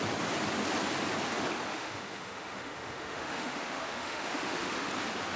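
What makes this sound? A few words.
sea surf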